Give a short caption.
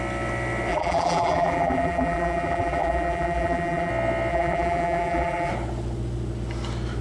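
Keurig Mini Plus single-cup coffee maker running a flush cycle with no pod: a steady hum.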